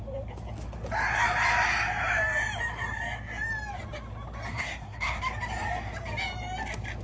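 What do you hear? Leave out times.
Gamefowl roosters crowing again and again, several long, loud crows with clucking between them.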